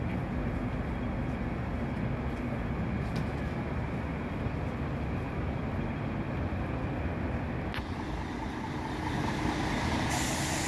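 Street traffic: buses and other vehicles running with a steady low rumble, and a loud hiss coming in near the end.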